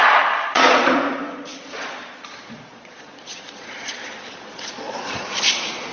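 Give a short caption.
Hammer blows on a steel punch driving a U-joint bearing cup out through the yoke of a rusty driveshaft.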